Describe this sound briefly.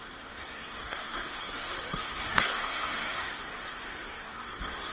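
Whitewater rapids rushing around a kayak as it is paddled downriver.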